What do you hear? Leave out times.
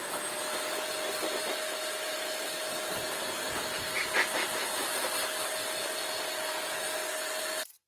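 Handheld electric air duster blowing dust off a circuit board.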